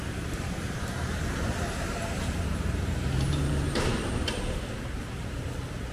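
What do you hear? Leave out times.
City street traffic at a busy intersection: a steady low rumble of vehicle engines and tyres.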